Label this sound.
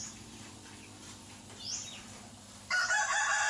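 rooster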